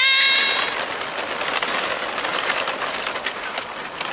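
A toddler's short high-pitched squeal, falling slightly in pitch and fading over about a second. It is followed by a quieter, even rustle with faint ticks.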